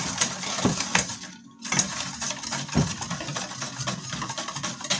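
A spoon stirring a liquid whey mixture in a stainless steel bowl, with irregular scrapes and clinks against the metal. The stirring stops briefly about one and a half seconds in.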